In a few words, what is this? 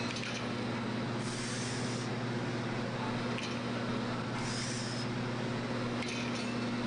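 breathing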